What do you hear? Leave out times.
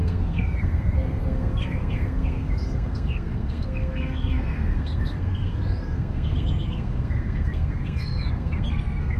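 Many small birds chirping and twittering in quick, short calls over a steady low rumble.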